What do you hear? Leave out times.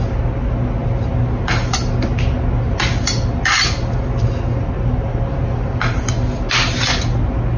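Cake-decorating tools and dishes clinking and tapping at irregular intervals.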